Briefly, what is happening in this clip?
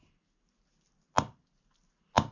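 Chopping with a heavy blade.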